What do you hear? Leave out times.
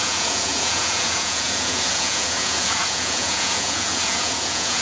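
Pressure washer jet blasting clay out of a mineral cavity: a loud, steady hiss of high-pressure water spraying onto rock and clay.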